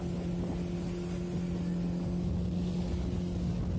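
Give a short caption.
Speedboat engine running steadily at speed, a constant drone with a hiss of wind and water over it.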